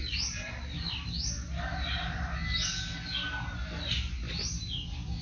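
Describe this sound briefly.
Small birds chirping repeatedly: quick, high, downward-sweeping notes all through.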